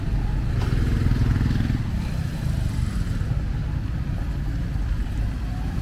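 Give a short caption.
Street traffic.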